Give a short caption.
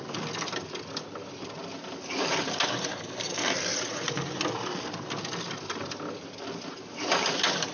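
HO-scale slot car running laps: its small electric motor whirs steadily.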